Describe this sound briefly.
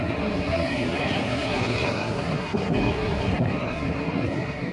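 Hino truck's diesel engine running as the truck drives close past, with a steady rumble of engine and road noise.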